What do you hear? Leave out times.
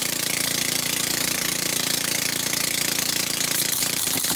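Pneumatic roofing nailer driving nails into asphalt shingles.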